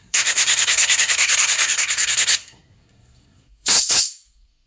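A rapid rasping scrape, about a dozen strokes a second, lasting about two seconds, then a pair of sharp clicks near the end.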